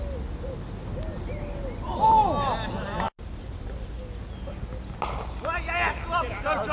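A single sharp crack of a cricket bat striking the ball, a little past halfway through. Distant shouts from players on the field come before and after it.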